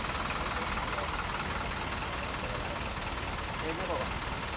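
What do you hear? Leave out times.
Isuzu Giga truck's diesel engine idling steadily, with faint voices over it.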